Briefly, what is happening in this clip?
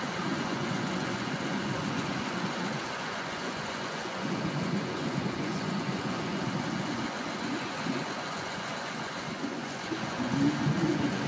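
Street sweeper engine running steadily at idle while its hopper is held raised over a garbage truck.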